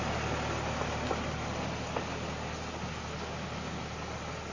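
Railroad tie inserter's engine running steadily as the machine travels along the track, slowly getting quieter, with a few light knocks about one and two seconds in.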